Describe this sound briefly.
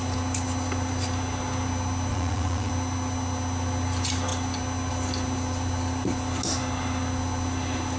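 Scattered light clicks and taps of a small circuit board, screwdriver and plastic camera housing being handled on a workbench.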